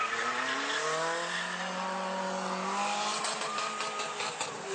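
Drag-race cars launching from the start line and accelerating hard, the engine note climbing in pitch, falling back about a second in as it shifts, then climbing again.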